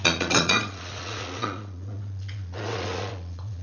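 Ceramic plates and cutlery clinking as they are handled at a table: a quick run of sharp clinks in the first second, one more a little later, then softer rustling. A steady low electrical hum lies underneath.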